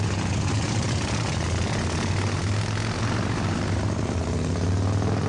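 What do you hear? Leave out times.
A procession of cruiser motorcycles riding past, a continuous low engine rumble.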